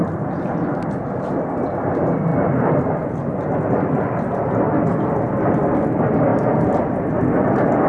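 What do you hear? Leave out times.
Boeing 757 jet airliner flying low overhead on approach with its landing gear down.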